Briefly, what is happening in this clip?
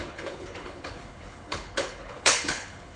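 Kitchen clatter: a handful of sharp clicks and knocks at uneven times.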